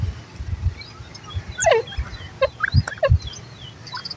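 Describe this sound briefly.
Grey francolin calling.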